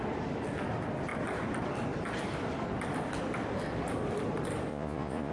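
Table tennis balls clicking off paddles and tables in irregular, sharp ticks, from more than one rally, over a steady background noise of a large hall.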